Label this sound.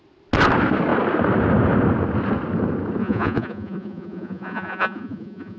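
shotgun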